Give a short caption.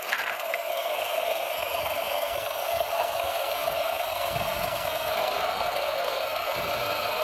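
Radio-controlled hydraulic model trucks and machines running: a steady whine throughout, with motor tones rising and falling in pitch several times and a few short knocks.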